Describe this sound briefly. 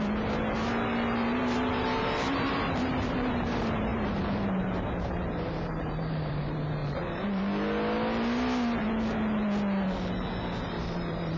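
BMW K1200S sport bike's inline-four engine heard from on the bike at speed. Its pitch rises and falls with the throttle, with a few sudden steps at gear changes, over heavy wind rush on the microphone.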